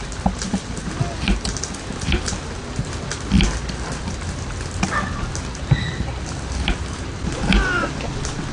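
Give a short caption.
Kitchen knife chopping carrots on a wooden chopping block.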